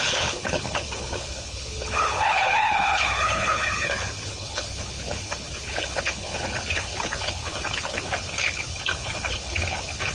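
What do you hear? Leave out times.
Eating sounds: a hand mixing rice on a steel plate, with chewing and many small clicks and smacks.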